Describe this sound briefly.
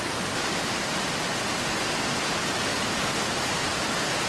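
Waterfall in spate after heavy rain, its water pouring over a rock cliff in a loud, steady rush.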